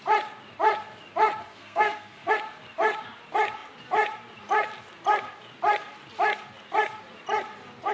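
Working dog barking steadily at the helper's bite sleeve in an even rhythm, a little under two barks a second, each bark about as loud as the last: the guarding bark of IGP protection work.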